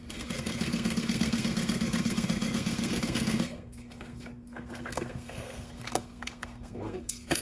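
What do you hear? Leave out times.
Juki industrial sewing machine stitching vinyl.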